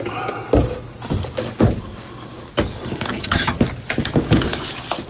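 Wire potato masher working cream into mashed potatoes in a stainless steel saucepan: irregular squelching with sharp knocks, starting about half a second in.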